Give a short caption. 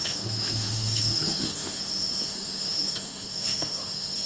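Crickets chirping steadily, a high, evenly pulsing trill, with a few soft clicks and smacks of eating by hand from a plate of rice scattered through it.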